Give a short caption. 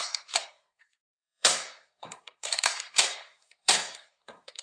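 NERF N-Strike Elite Strongarm (Sonic Fire) dart blaster being primed and fired dart after dart: a rapid series of sharp plastic clacks and pops, some in quick clusters.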